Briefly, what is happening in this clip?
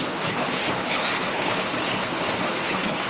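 Heidelberg MO-S offset printing press running: a steady mechanical clatter with a low hum underneath, even throughout.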